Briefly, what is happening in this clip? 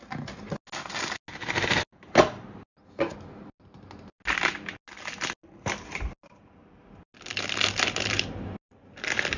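Packaging being handled and opened, crinkling and tearing in many short, irregular bursts.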